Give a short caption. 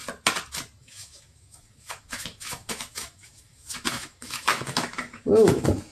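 A deck of tarot cards shuffled by hand: a faint, irregular run of soft card slaps and rustles as the cards are passed from hand to hand.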